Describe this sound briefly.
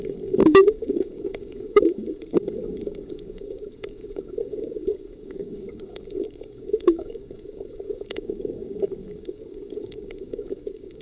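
Muffled underwater sound picked up by a camera below the surface while snorkelling on a coral reef: a steady low rushing with scattered sharp clicks and crackles.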